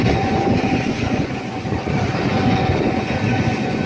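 A train standing at a station platform, giving a steady low rumble with a thin, steady whine held over it.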